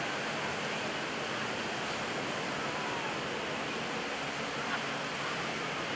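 Steady, even rushing noise of surf and wind at the beachfront.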